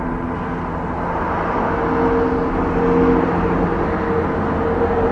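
A large road vehicle driving past: engine hum over tyre and traffic noise, growing louder about one and a half seconds in.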